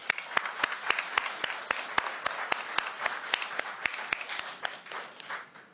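Applause in a hall, with one person's hand claps close to the microphone, sharp and even at about four a second, over the patter of the audience clapping. The applause dies away near the end.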